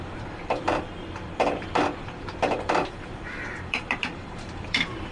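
A crow cawing three times, about once a second, followed by a few sharp clicks near the end.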